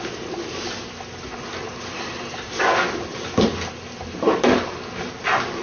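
Cooking utensil noises: a short rustling shake, then a handful of sharp knocks and clinks as a metal spoon strikes a frying pan and spice containers are set down on the counter.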